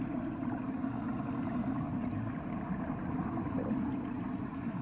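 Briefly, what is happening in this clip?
Bathwater heard through a submerged microphone: a steady, muffled low rumble, the dull hush of ears under water.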